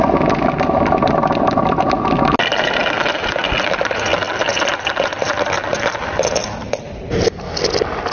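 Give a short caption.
Marbles rolling and clattering down a carved wooden wavy track and a wooden chute: a continuous rolling rumble with many small clicks as they hit the wood and knock against each other.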